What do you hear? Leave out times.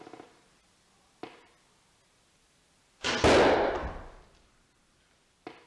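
An arrow shot from a bow and hitting a block archery target a few metres away.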